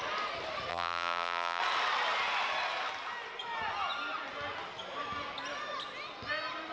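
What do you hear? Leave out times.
Basketball dribbled on a hardwood gym floor amid crowd voices and shouting.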